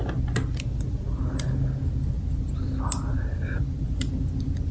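A handful of faint, irregular clicks, spaced about half a second to a second apart, over a low steady room hum.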